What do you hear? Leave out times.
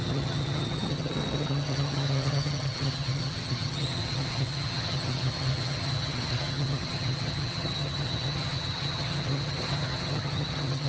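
Parrot AR.Drone quadcopter's motors and propellers running in flight, heard up close from a camera mounted on the drone: a loud, steady whine that drifts a little in pitch over a low hum.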